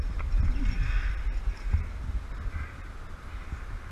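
Rumbling wind and rubbing noise on a helmet-mounted camera as a climber moves up a granite crack. A short harsh, call-like sound comes about half a second in and is the loudest moment.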